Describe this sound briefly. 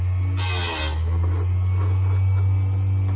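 Chicago Electric electric chainsaw chain sharpener running with a steady motor hum.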